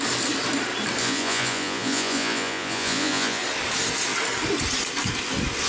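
A 3D-printed band saw running steadily, its small 12-volt motor and blade making a continuous mechanical whir. From about halfway, irregular low bumps join in.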